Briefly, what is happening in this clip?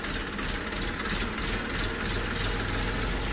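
Small electric gear motors of a cardboard model backhoe loader running, a steady whirring buzz with rapid, even gear ticking.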